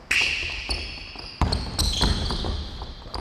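Basketball shoes squeaking sharply on a hardwood court as players move, with a basketball bouncing on the floor a few times as the offensive player dribbles.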